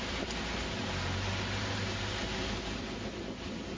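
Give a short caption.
Vehicle engine running steadily while driving on a dirt track, a low hum under a steady rushing noise of wind and tyres.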